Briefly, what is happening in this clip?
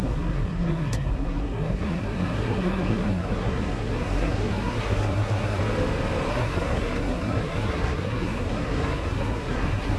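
Mazda MX-5 NB 1.8's inline-four engine, heard from inside the cabin while being driven hard on a race track.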